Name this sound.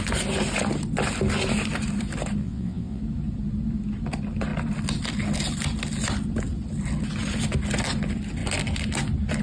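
paper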